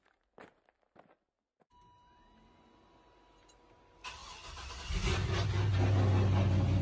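A few short clicks, then a car engine starting about four seconds in and running loudly at a steady low pitch.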